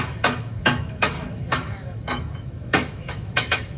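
Metal spatula clacking against a large metal tawa griddle as fish katakat is chopped on it: quick, uneven strikes at about three a second with a short ring after each, slowing briefly in the middle. A steady low rumble runs underneath.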